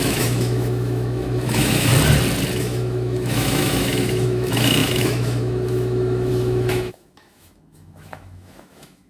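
Industrial lockstitch sewing machine running steadily as it stitches through fabric, with a steady hum, then stopping suddenly about seven seconds in.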